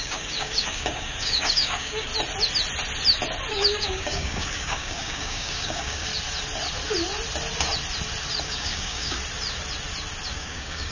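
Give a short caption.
Curry masala frying in oil in a metal kadai over a wood fire, sizzling steadily while a metal ladle stirs it, with frequent small scrapes and taps of the ladle on the pan.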